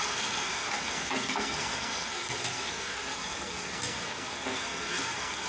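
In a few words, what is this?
frying meat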